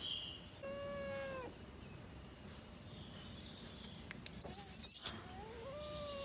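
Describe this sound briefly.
Kittens meowing faintly a couple of times.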